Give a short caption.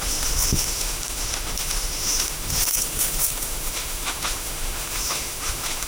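Guinea pigs and a budgie nibbling and tearing leafy greens: faint, scattered crunches and soft crackles of chewing.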